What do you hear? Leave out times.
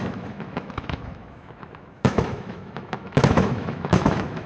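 Aerial firework shells bursting in a large display: a few light crackles and pops.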